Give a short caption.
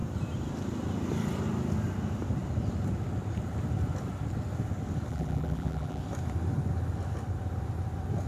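Motorcycle running steadily at road speed, its engine drone mixed with a low wind and road rumble.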